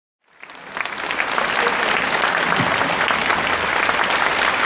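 Audience applauding, fading in just over half a second in.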